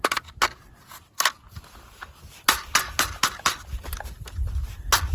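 Sharp metallic clicks and clacks of an AR-15 rifle being handled and loaded, its magazine being fitted into the magazine well. A few single clicks come first, then a quick run of about five, then two more near the end.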